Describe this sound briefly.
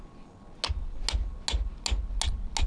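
Tent peg being driven into the ground with a hammer.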